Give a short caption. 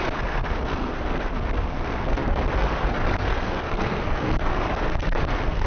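Wind buffeting the microphone of a camera on a mountain bike rolling down a gravel road, with tyres crunching over the gravel and many small rattles and knocks from the bike.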